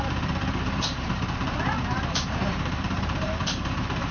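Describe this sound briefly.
A steady low engine rumble, like a vehicle idling.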